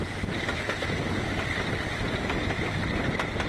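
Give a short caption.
Diesel locomotive working steadily as it hauls a moving train, heard close by from the coach behind it, mixed with continuous wheel and rail noise from the running train.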